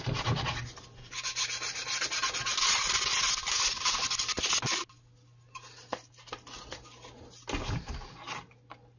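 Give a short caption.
Sandpaper rubbed by hand over a WW1/WW2 Browning machine-gun oiler's metal can, in spells of strokes with short pauses between.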